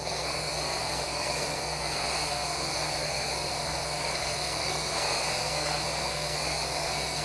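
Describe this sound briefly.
Handheld plasma cutter hissing as it cuts the nuts off the bolts of a skid steer bucket's cutting edge, over a steady low hum.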